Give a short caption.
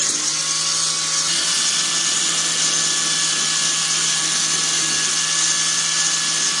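Hand-held angle grinder running steadily against a metal part, a loud continuous whine over a harsh hiss. Its pitch dips briefly a couple of times.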